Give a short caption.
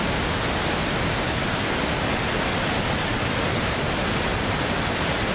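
Swollen floodwater rushing over a river weir and churning in the turbulent water below it: a steady, loud roar of water.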